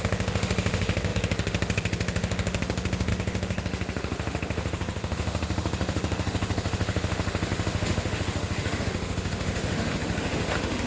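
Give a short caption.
Engine running steadily at idle: a low, even drone, with a few faint clicks.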